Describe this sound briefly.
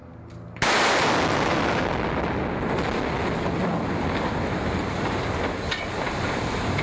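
Explosive demolition charges going off on a bridge.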